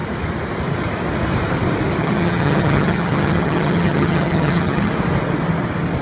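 Sea waves washing onto a rocky shore, a steady rushing noise, with wind buffeting the microphone.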